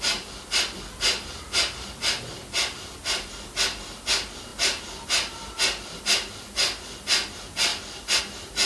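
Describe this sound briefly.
Kapalabhati breathing.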